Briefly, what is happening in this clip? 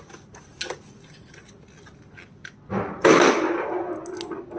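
Scattered knocks, clicks and clatters of metal treadmill frame parts being handled and fitted together by hand.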